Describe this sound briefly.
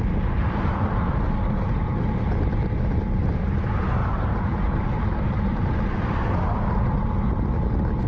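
Steady rush of wind and road noise from a bicycle ride.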